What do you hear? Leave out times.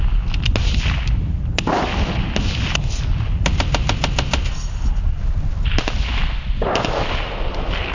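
Automatic gunfire.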